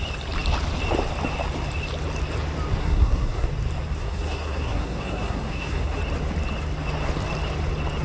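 Steady low engine hum, most likely a boat motor out on the water, over faint wind and water noise.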